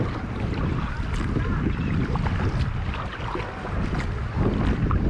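Wind buffeting the microphone in a heavy low rumble, with choppy waves splashing and lapping against a sit-on-top kayak and its paddle as it is paddled through rough water.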